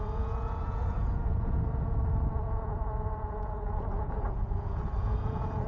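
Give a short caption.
Electric bike motor whining under power, its pitch climbing and sagging with speed, over a low rumble of wind and tyres on the microphone.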